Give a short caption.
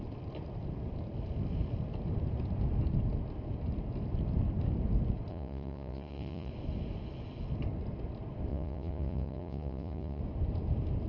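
Catrike recumbent trike rolling along asphalt: a steady low road and tyre rumble with wind buffeting the microphone in gusts, and a few light clicks.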